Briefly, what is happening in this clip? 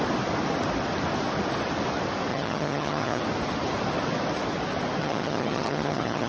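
The Ossipee River in flood: fast, high water rushing and churning past trees along the bank in a steady, unbroken noise.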